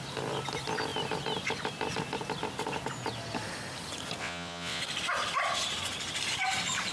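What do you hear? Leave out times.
Young Belgian Malinois barking in short, scattered bursts.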